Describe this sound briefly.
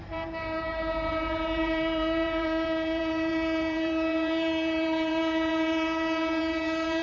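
WAP7 electric locomotive's air horn blowing one long, steady blast as the train approaches at high speed.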